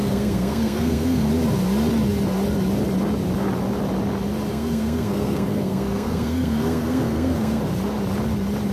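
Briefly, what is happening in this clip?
Jet ski engine running under way at sea, its steady note wavering slightly up and down, with water spray rushing beneath the hull.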